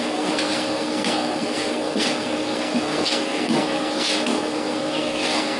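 A cat and a dog play-wrestling on a tile floor: a string of short scuffles, rustles and soft bumps, with a steady low hum in the background.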